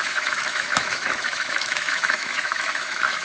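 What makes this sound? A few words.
frying oil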